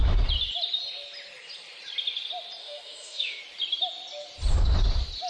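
Small birds chirping and calling, with short high chirps and down-sweeping notes and a lower short call repeating about every second and a half. Two loud rushing noise bursts, each under a second, come at the start and again about four and a half seconds in.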